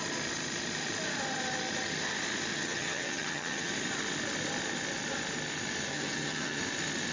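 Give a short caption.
Steady hissing machine noise from a laser engraving setup working on acrylic, with air and fume extraction running.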